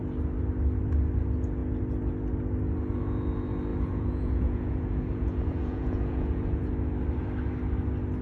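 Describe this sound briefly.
A steady mechanical hum of several even tones over a low rumble, unchanging throughout.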